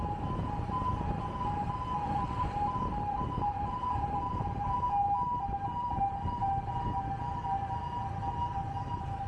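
Road and engine noise while riding pillion on a motorcycle taxi in city traffic, with a steady two-note whine held throughout that neither rises nor falls.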